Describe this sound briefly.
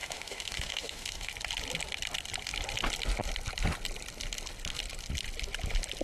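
Water heard with the camera under the surface.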